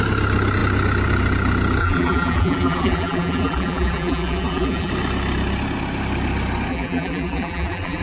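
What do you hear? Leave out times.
Farm tractor's diesel engine running as the tractor drives back and forth over a pile of chopped corn silage to pack it down.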